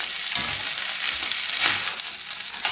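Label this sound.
frying pan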